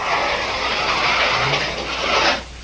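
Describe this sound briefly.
Chalk scraping on a chalkboard as one long continuous stroke draws a large oval.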